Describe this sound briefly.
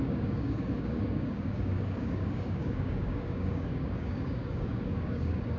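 Steady low rumble of an underground subway station with no train in the station, with a faint steady hum.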